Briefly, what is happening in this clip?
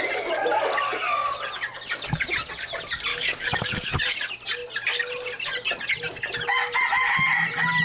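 A group of juvenile gamefowl chicks peeping and clucking in rapid, overlapping chirps.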